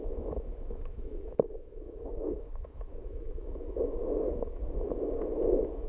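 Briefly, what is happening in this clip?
Muffled underwater water noise from a camera held below the surface: dull sloshing and gurgling that swells and fades unevenly, with a low rumble and a few sharp clicks.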